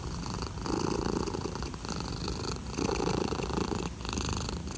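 Domestic cat purring: a soft, steady rumble that swells and eases in waves about every two seconds with her breathing.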